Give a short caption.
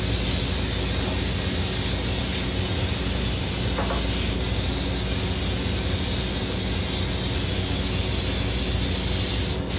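Aerosol nonstick baking spray hissing steadily as a cake pan is coated.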